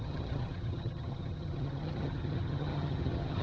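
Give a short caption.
Toyota Land Cruiser BJ40's diesel engine running steadily while driving, under road and wind noise.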